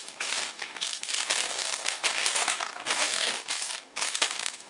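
Clear plastic bags crinkling and rustling in irregular bursts as plastic model-kit runners inside them are handled and lifted out.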